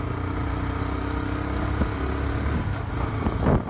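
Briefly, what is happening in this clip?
Motorcycle engine running steadily while riding along a street, with road noise.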